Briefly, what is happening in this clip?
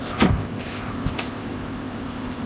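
Kitchen knife slicing a green bell pepper on a paper plate, with a scattering of sharp knocks as the blade cuts through and strikes the plate and counter.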